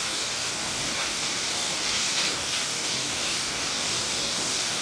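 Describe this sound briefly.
Steady rushing noise of a tall plunge waterfall falling into its pool.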